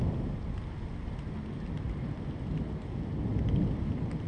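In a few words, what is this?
thunder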